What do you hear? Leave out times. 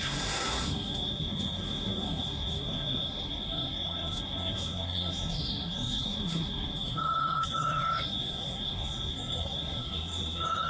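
Outdoor ambience of insects droning steadily on one high pitch over a low rumble.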